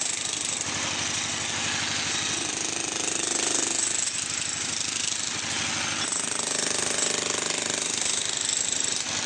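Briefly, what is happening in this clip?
DeWalt electric demolition hammer chiselling into a concrete floor, hammering continuously.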